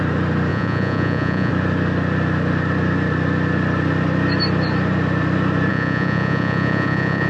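Side-by-side UTV engine running steadily, with a thin whine that climbs slightly in pitch near the end.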